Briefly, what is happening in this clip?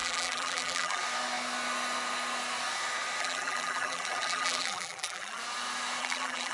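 Parkside electric heat gun running steadily, blowing hot air to shrink a heat-shrink boot over a crimped N connector on LMR400 coax.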